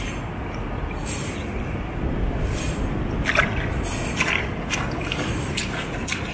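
Small splashes and drips of swimming-pool water, a few short ones scattered through, over a steady low rumble.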